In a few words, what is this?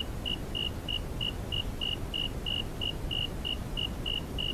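chirp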